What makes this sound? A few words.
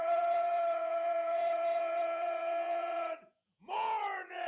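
man's voice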